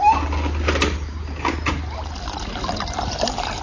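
Water trickling in a small garden water feature, with a few short louder drips or splashes about a quarter second, a second and two seconds in.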